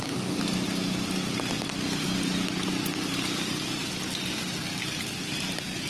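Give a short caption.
Light rain falling through forest foliage: a steady hiss scattered with the small ticks of drops hitting leaves.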